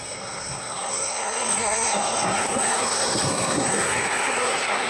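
Homebuilt Wren MW54 model jet turbine running as the RC jet comes in to land, its high, thin whine growing louder as it nears and dropping a little in pitch about two to four seconds in as it passes.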